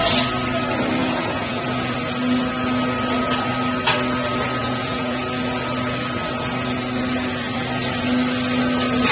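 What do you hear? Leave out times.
Ultrasonic webbing cutting and punching machine running with a steady hum and high-pitched whine, with a few sharp clicks.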